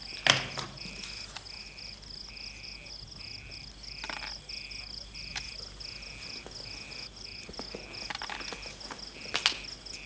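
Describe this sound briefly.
An open horse-drawn carriage rolling.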